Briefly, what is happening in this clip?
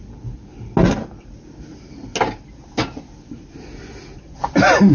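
Scattered knocks and clatters of a mug and hand tools being put down and picked up on wood.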